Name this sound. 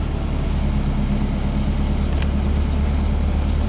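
car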